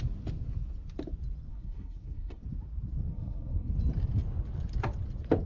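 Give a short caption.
Wind buffeting the microphone, a steady low rumble, with scattered light clicks and knocks from tackle handling on the boat.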